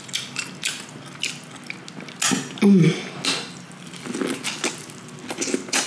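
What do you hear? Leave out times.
Close-miked chewing and biting of corn on the cob: a run of short, wet mouth clicks and smacks at irregular intervals.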